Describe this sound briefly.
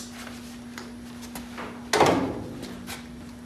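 Sharp metal clicks and clacks from a hand grease gun being handled and its head fitted to a grease fitting on the front steering and suspension linkage.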